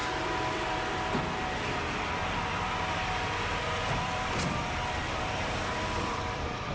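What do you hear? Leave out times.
Diesel engine of a truck-mounted concrete boom pump running hard.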